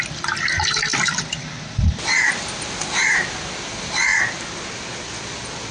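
Water splashing as it is poured by hand into a pot of thin tamarind-and-spice curry mixture. After a cut, a crow caws three times, about a second apart.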